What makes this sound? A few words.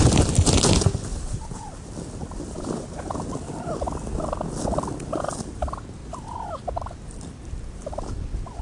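turkey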